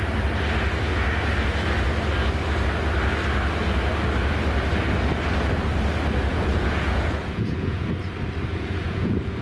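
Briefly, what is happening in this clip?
Steady low drone of a ferry's engines and machinery, heard from the open deck.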